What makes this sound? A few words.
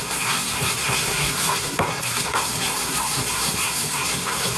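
spoon stirring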